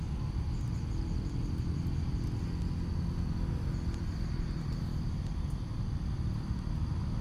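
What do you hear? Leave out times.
Steady low rumble of outdoor background noise, with a faint steady high whine and faint short high chirps repeating at intervals.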